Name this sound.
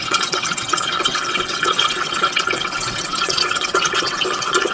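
water filling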